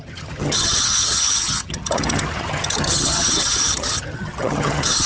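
Fishing reel buzzing in three bursts of about a second each while a fish is fought on the line.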